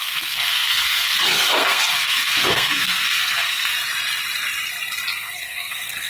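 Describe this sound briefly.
Sliced potato and onion sizzling in hot oil in a wok, stirred with a metal spatula that scrapes and knocks against the pan now and then.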